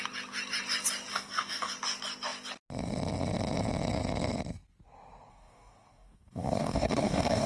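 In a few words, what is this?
cat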